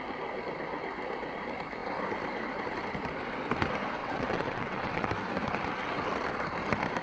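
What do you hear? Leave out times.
OO gauge model train running along the track, heard from on board: a steady whirr of the small electric motor and wheels on the rails. It gets somewhat louder.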